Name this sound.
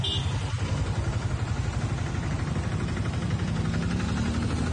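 engine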